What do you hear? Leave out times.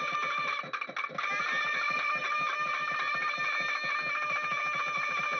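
Temple hand bell rung rapidly and without pause during an arati, its ringing tones held steady.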